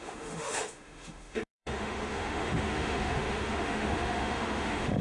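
A diesel locomotive engine idling steadily: a constant hum with several steady tones, starting about two seconds in after quieter creaks inside a railcar cab. A sharp knock near the end.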